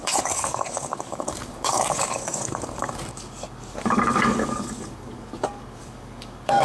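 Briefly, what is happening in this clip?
Kitchen clatter: a glass baking dish of chopped vegetables and utensils clinking and knocking as they are handled.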